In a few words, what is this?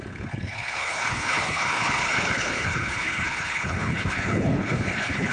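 diesel engine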